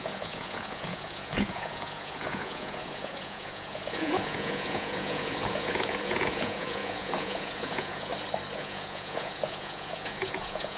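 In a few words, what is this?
water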